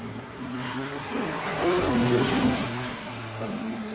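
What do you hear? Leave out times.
Car engines in street traffic.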